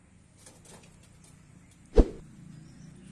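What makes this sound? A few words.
knock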